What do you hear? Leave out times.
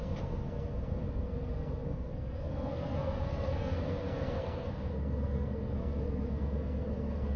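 Scania S650's V8 diesel running at a steady cruise with tyre and road noise, heard from inside the cab.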